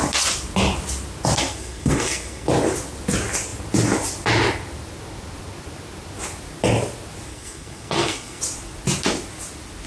Indoor footsteps foley
Passi dentro registrati dentro casa
My footsteps recorded by samsung galaxy a51
walk, footstep, walking, step, concrete, indoor, footsteps, running, feet, steps, foley, foot